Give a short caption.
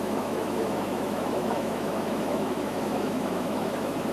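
Steady, unbroken bubbling and rushing of aquarium aeration: an airlift filter and air pumps running, with a low hum underneath.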